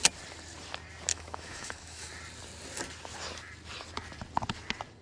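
Handling noise from a baitcasting rod and reel in a kayak: a few sharp clicks and knocks, with a cluster of them near the end, over a low steady hum.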